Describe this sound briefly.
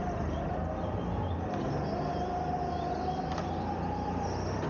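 Go-kart running at speed on an indoor track, its motor tone rising and falling as it speeds up and slows through the corners, over a heavy low rumble of the kart's vibration. A few short knocks sound along the way.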